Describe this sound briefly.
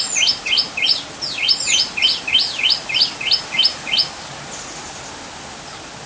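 Rose-ringed parakeet calling.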